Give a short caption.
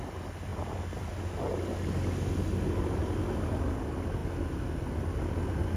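Wind buffeting the microphone over a motor scooter riding along.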